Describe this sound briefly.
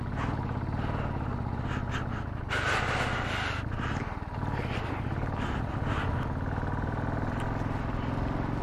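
Royal Enfield single-cylinder motorcycle engine running under way over a broken, rough road, with scattered knocks and rattles from the bumps.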